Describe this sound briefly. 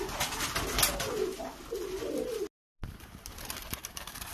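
Several Uzbek tumbler pigeons cooing over and over, with many sharp clicks and taps among them.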